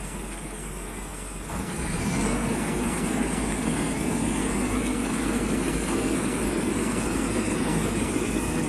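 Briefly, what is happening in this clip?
John Deere combine harvester running under load while threshing mustard, its engine and threshing works making a steady mechanical din.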